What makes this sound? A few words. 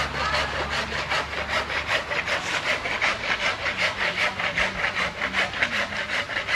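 rasping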